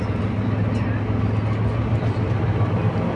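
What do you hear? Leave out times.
Interior of a Mercedes-Benz O530K Citaro C2 city bus under way: diesel engine and ZF EcoLife automatic gearbox running.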